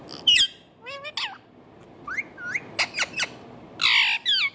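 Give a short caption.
Indian ringneck parakeet giving a long run of sharp squawks and chirps with quick swoops in pitch.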